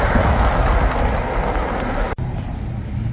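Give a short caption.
Road and engine noise inside a moving car, a steady rushing sound.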